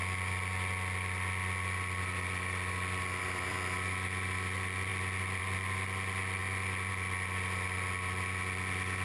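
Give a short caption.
Paramotor engine and propeller running steadily in flight, one constant pitch with no change in revs.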